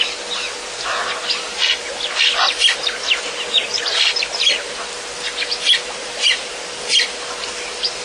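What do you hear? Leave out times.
Birds chirping, with many short calls coming irregularly and overlapping throughout, over a faint steady hum.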